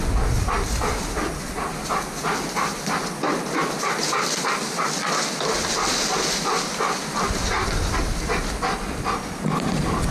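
Belgian Malinois panting rapidly and steadily, about three to four breaths a second, while working a search. A single sharp knock sounds about nine and a half seconds in.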